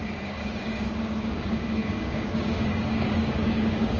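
Steady low machinery hum with a faint high whine above it, the running noise of an industrial cleaning line and its plant.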